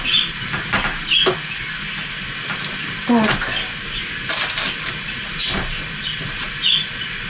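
Bell peppers being turned over by hand on a metal baking tray: a few short, soft taps and rubs against the tray.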